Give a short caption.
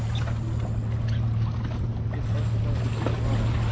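Boat engine idling with a steady low hum.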